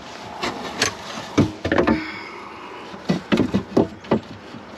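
Wooden perch board knocking and scraping against the coop's wooden frame as it is set into place: a few separate sharp knocks, then a quicker cluster of them about three to four and a half seconds in.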